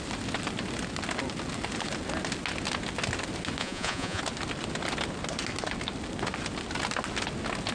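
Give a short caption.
A wooden cabin burning in full flame: a steady rush of fire with frequent sharp crackles and a few louder pops from the burning timber.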